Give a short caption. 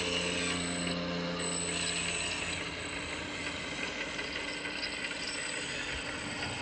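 Kabolite 336 RC hydraulic excavator's electric motor and hydraulic pump running with a steady high whine as the boom and bucket are worked.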